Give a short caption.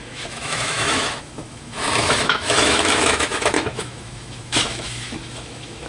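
A thin hand tool drawn along a steel ruler across a paper book cover, making about four scratchy strokes at the line where the overlong cover is to be trimmed.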